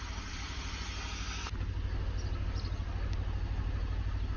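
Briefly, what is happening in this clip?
Wind buffeting the microphone with a fluttering low rumble over an even outdoor hiss.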